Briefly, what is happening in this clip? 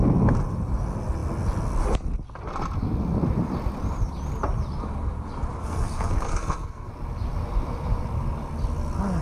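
Downhill mountain bike being ridden over street and paving: a steady rumble of tyres and rushing wind on the camera's microphone.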